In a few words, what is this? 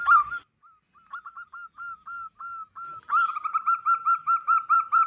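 zebra dove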